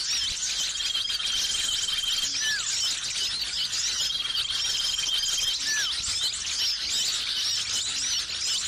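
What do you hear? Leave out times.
Bird-lure recording of many small birds chirping and twittering noisily in a dense, unbroken chorus.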